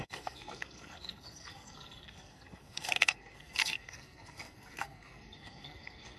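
A wolf biting into a raw carrot: a loud crunch about three seconds in, a second one just after, then softer chewing crunches.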